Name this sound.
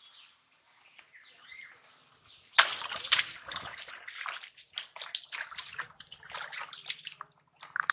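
fish splashing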